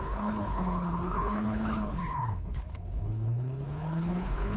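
A Mazda NC Miata's four-cylinder engine revving hard under acceleration. Its pitch climbs, drops sharply about two seconds in, then climbs again, with the tyres squealing through the turn in the first half.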